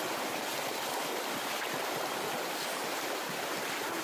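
Shallow river flowing steadily over a rippled, stony bed: an even wash of running water.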